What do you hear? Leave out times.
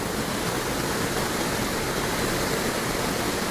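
Rough ocean surf breaking and washing up the beach.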